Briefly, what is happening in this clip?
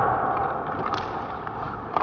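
Ice hockey goalie's skate blades scraping and carving the ice in repeated pushes, each swell set off by sharp knocks of pads and stick hitting the ice, several times over.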